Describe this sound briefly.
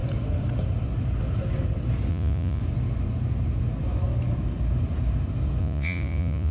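Steady low rumble throughout.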